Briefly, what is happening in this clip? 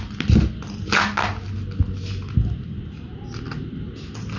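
Packing tape and bubble-wrap packaging being cut and torn open.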